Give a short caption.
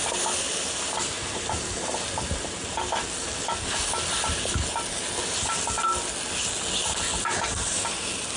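Wooden spoon stirring and scraping lamb shoulder pieces, onion and carrot coated in flour in a stainless steel pot, with frequent short clicks and knocks of the spoon against the pot. Under it, a steady sizzle of the meat browning over the flame.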